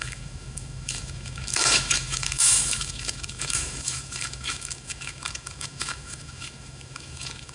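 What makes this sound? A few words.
piping bag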